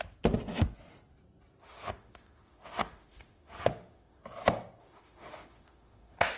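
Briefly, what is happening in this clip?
Hands handling small plastic mini-fan parts and a cardboard box: scattered plastic clicks and knocks, with a few longer stretches of scraping and rubbing.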